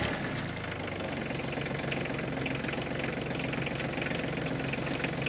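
Kubota compact tractor's diesel engine running as the front loader bucket pushes a stump pile together. Its heavy low sound drops off a moment in, and then it runs steadily.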